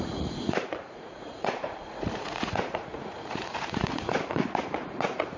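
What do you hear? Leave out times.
Fireworks going off: a string of sharp bangs and crackling pops from aerial bursts.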